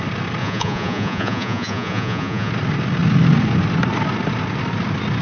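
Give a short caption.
Steady low background rumble that swells now and then, with a few light clicks and taps from handling the iron.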